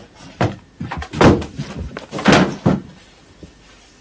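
Footsteps across a room and a run of knocks, with two heavy thumps about a second apart near the middle, as a boy crosses a bedroom and drops onto his bed.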